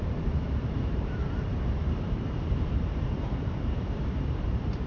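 Interior running noise of an N700S Shinkansen train at speed: a steady low rumble of wheels and track heard inside the passenger cabin, with a faint steady high tone above it.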